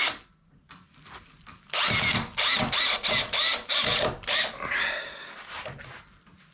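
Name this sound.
drill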